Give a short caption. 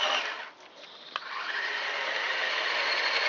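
Electric drive motors and gearboxes of a 1/24-scale Heng Long RC tank whining as it drives at boost speed, their feeds slowed by series diodes. Two runs.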